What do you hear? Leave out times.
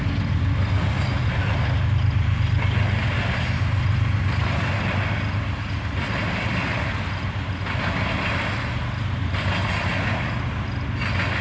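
Canadian Pacific freight train passing.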